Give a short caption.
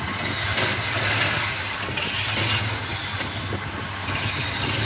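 Wood lathe running with a steady low hum while a hand-held turning chisel cuts the spinning wooden workpiece.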